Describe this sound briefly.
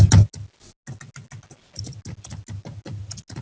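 Typing on a computer keyboard.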